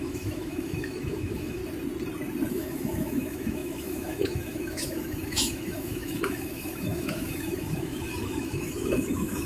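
Steady rushing of the Ganga in monsoon flood, a swollen, muddy river churning past with debris. Two short clicks come about four and a half to five and a half seconds in.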